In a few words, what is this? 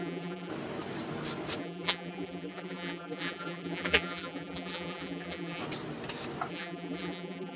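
metal handling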